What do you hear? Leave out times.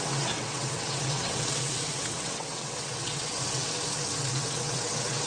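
Meat sizzling steadily in a hot frying pan, a continuous hiss with a low hum underneath.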